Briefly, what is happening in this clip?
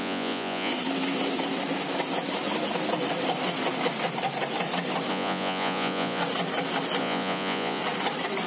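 Heavy diesel truck engines labouring hard up a steep wet grade.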